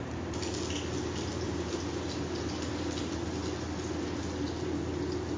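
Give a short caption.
Pancake batter sizzling in a non-stick frying pan.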